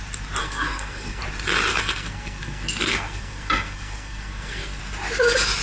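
Metal spoons clinking and scraping in bowls of crunchy cereal balls, with a few short bursts of crunching and a sharp click a little after three and a half seconds in.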